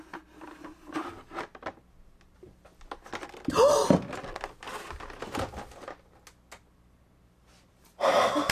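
Soft clicks and plastic crinkling as a vinyl figure is handled in its bag. Loud excited gasps come about three and a half seconds in and again near the end.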